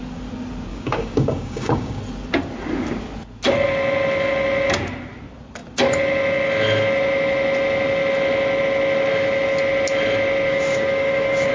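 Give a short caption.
Metal clinks as an aluminium wheel hub is set in a lathe chuck.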